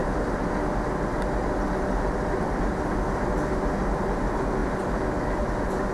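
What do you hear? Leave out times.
Steady hum and rumble of a EuroCity passenger train pulling slowly out of the station. The noise stays even throughout, with a faint constant tone in it and no wheel clicks.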